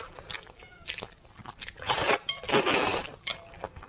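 Close-miked eating of saucy noodles: wet chewing and mouth clicks, with a louder, longer slurp of noodles from about two seconds in to just past three.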